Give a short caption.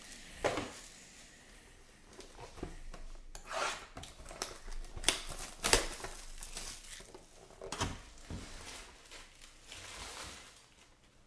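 A 2020 Panini Rookies & Stars football hobby box being torn open by hand, and its foil-wrapped card packs crinkling and rustling as they are pulled out and stacked. The sound comes as irregular crackles and snaps, with denser rustling several times.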